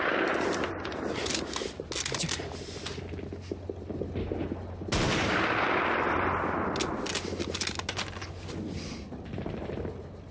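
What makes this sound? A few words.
rifle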